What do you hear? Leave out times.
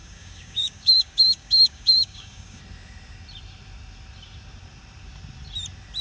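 Young duckling peeping.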